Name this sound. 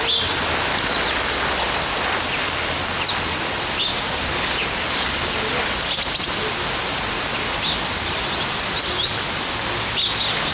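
bird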